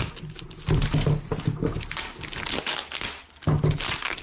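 Packaging being crinkled and torn open by hand, in irregular short bouts of rustling and ripping.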